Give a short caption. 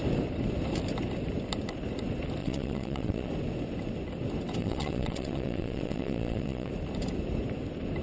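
Loud, steady wind buffeting and rumble on a helmet-mounted GoPro Hero 2 as a mountain bike rolls fast down a dirt track, with faint ticks of gravel under the tyres.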